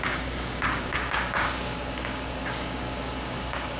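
Chalk tapping and scratching on a blackboard as letters are written: a quick cluster of short, sharp taps in the first second and a half, then a faint scratch and one more tap near the end.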